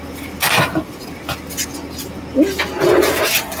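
A single short, sharp clack about half a second in, from the cookie tray being handled in the kitchen, then a fairly quiet room with faint, indistinct sounds near the end.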